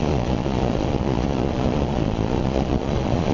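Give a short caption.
Steady wind rush buffeting the microphone of a Honda VFR800X motorcycle riding at road speed, with the bike's V4 engine running under it.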